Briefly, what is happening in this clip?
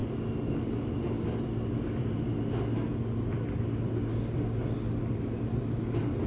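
Inside an R160 New York subway car running at speed through a tunnel.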